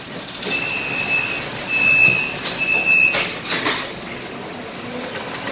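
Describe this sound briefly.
Cabin noise inside a moving Scania K320 IA articulated bus.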